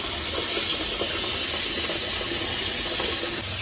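Steady running water, trickling and splashing, typical of the water flow in an aquarium fish room.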